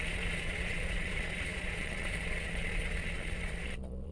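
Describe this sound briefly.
Mini Cooper S running on the road, a steady engine drone with road and wind hiss.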